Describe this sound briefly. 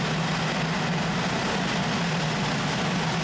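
Steady, loud noise of running engines and machinery.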